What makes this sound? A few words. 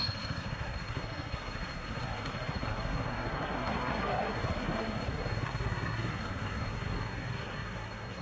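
car pass-by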